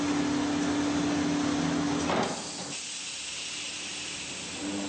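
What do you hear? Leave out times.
Sawmill log haul-up chain conveyor running as it drags a log out of the mill pond: a steady mechanical clatter with a low machine hum that drops out and returns, and two spells of loud hissing.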